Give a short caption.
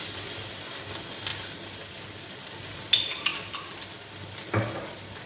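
Yellow noodles and egg frying in a hot wok: a steady sizzling hiss, broken by a few short knocks and clicks.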